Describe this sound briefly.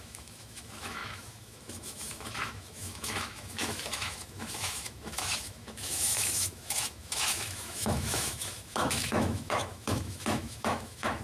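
Wooden pestle crushing and grinding powdery gym chalk in a bowl.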